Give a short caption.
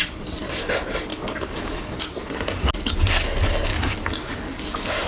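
Close-miked eating by hand: chewing and lip-smacking with many quick, sharp mouth clicks, and fingers squishing and mixing rice.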